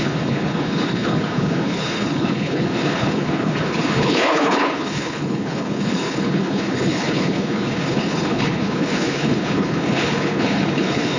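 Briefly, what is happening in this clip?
Automatic milk-candy feeding and packing machine running: a steady mechanical clatter that repeats at an even rhythm.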